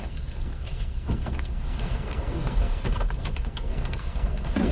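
Rustling and small knocks of a person moving about and working by hand under an aircraft's instrument panel, over a steady low hum, with one short louder sound near the end.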